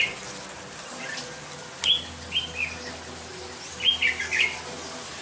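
Red-whiskered bulbul singing: about four short phrases of a few quick notes each, spaced roughly a second apart.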